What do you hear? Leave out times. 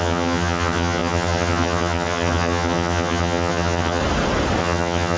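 Burney Falls, a tall waterfall, pouring into its plunge pool: a loud, steady rush of falling water.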